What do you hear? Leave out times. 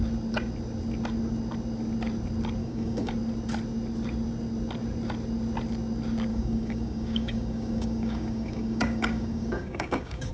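Pet budgerigar chattering: first a steady hum with faint ticks.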